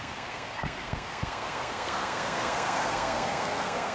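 Fireworks display: three sharp launch thumps about a second in, followed by a hiss that swells and holds as a large white shell display bursts and showers overhead.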